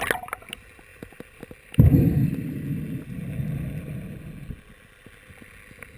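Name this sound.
snorkel breathing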